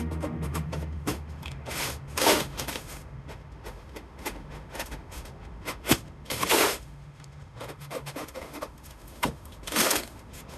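Cardboard box being handled: the box rubbing and scraping on the bench and its sides being pressed, with three louder swishes spread through and small scattered clicks in between.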